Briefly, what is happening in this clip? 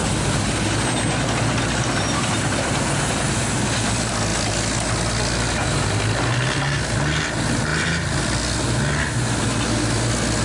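Marion Osgood steam shovel working through a dig cycle: its steam engines hiss and run steadily as the dipper is lowered into the dirt and hoisted again.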